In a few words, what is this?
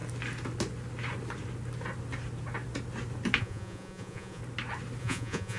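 metal rings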